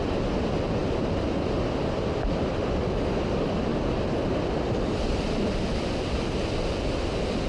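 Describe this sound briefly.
Whitewater of the Breitach river rushing through the ice-lined gorge, a steady rush of water.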